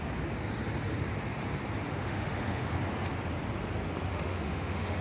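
Steady outdoor noise: a low rumble of wind on the microphone mixed with the hum of city traffic.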